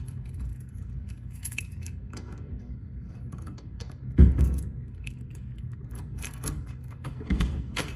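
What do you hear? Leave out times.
A bunch of keys jangling and a key clicking in the lock of a door's lever handle as the door is unlocked, in a series of short, irregular clicks and jingles.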